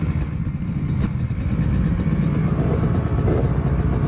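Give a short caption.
Dirt bike engine idling steadily close to the microphone, with other trail bikes and an ATV running nearby.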